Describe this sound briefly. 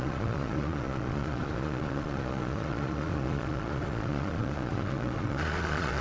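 Car ferry's engines and machinery droning steadily, a heavy low hum with a few steady tones over it, heard from the car deck.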